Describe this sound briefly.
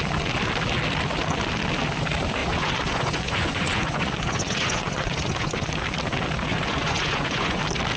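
Royal Enfield Meteor 350's single-cylinder engine running steadily at cruising speed, with wind buffeting the microphone.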